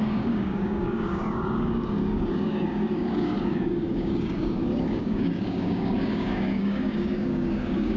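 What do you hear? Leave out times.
Racing powerboat engines droning steadily across the water, a low hum of several tones whose pitch wavers slightly.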